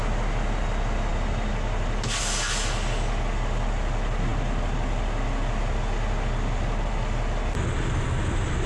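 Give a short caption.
Heavy diesel truck engines running.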